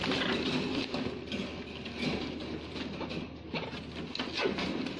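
Amazon parrots scrabbling about in a wire birdcage: a busy run of scratchy rustles, clicks and rattles against the bars and floor.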